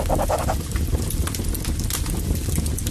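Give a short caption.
Wood fire crackling in a fireplace: faint, irregular pops and snaps over a low rumble.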